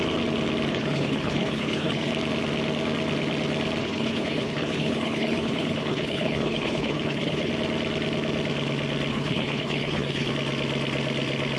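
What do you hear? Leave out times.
Fifth-generation Chevrolet Camaro cold start.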